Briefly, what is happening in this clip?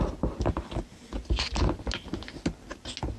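Handling noise from repositioning the camera on its flexible gooseneck mount over a workbench: scattered small clicks and knocks.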